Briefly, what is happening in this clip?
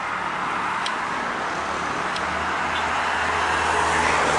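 Heavy diesel trucks passing on a highway one after another: engine drone and tyre noise swell as each goes by.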